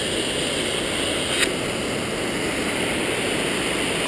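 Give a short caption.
Whitewater river rushing over granite at the lip of a waterfall, a steady roar that grows louder as the water comes nearer.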